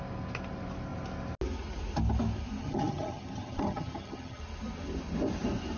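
Boat refrigerator compressor humming steadily. After a cut, several knocks and clunks from a hand handling the plastic fridge box, the loudest about three and a half seconds in, over a low hum.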